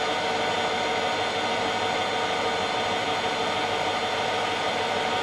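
Schröder Type 134 plate rolling machine running steadily: an even mechanical hum with several steady tones over a light hiss.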